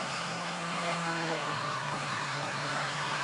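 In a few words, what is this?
hovercraft engine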